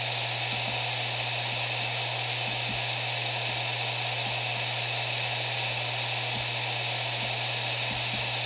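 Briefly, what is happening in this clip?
Maxtor MaXLine Plus II 7Y250M0 7200 RPM hard drive spinning, a steady whir over a low hum.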